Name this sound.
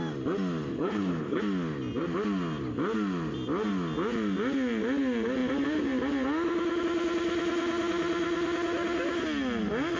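motorcycle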